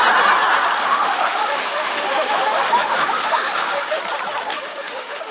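Studio audience laughing at a stand-up punchline. The laughter breaks out loudly at once and slowly dies away.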